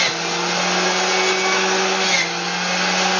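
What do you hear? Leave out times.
Electric centrifugal juicer motor running steadily as celery is pushed down its feed chute.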